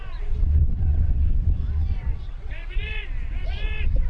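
People at a football ground shouting: high-pitched, drawn-out calls, one at the start and a louder pair near the end, over a steady low rumble.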